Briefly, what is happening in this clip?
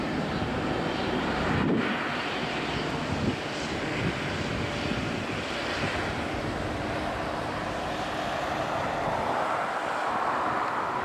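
Boeing 787-8 Dreamliner's twin GEnx-1B turbofan engines running at low taxi power.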